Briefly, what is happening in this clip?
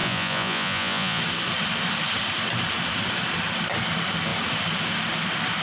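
Chopped onions, bell peppers and garlic sizzling steadily in oil in a frying pan as they cook down. A few sharp knocks on the pan cut through the sizzle.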